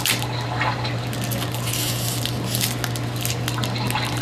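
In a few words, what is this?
cellophane wrapper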